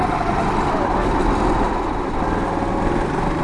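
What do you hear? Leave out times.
Go-kart engine running on track, heard from the driver's seat. Its note is steady.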